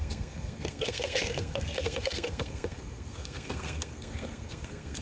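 Handling noise on a handheld phone microphone: rubbing and knocking against clothing over a steady low rumble, with a flurry of rattling clicks between about a half and two and a half seconds in.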